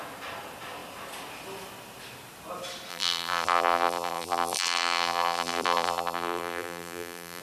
dismantling of scaffolding after renovating the Wolf-Dietrich-Mausoleum
Österreich, September 2021